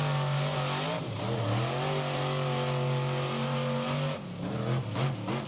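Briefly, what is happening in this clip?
Monster truck engine being driven hard, its pitch rising and falling with the throttle.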